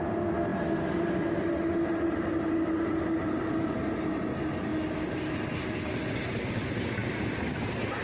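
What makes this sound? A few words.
freight train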